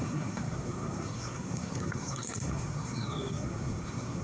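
Outdoor garden ambience: small birds chirping in short, falling calls, mostly in the second half, over a steady low background rumble, with a couple of sharp clicks about halfway through.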